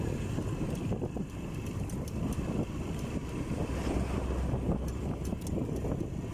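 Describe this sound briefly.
Small dual-sport motorcycle engine running as the bike is ridden along a rough dirt road, heard from on the bike and mixed with rumbling wind and road noise.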